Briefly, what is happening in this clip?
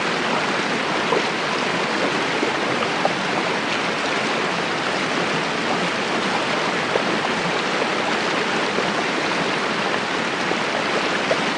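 Mountain stream rushing over rocks and small cascades: a steady, close rush of running water.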